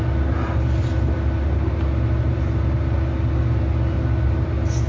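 Steady low hum, with faint scraping of a utensil stirring dry flour in a glass bowl and a brief scratch near the end.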